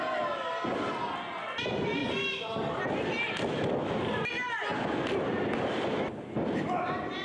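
Shouting voices with several heavy thuds of wrestlers hitting the ring mat. One shout about four seconds in rises sharply in pitch.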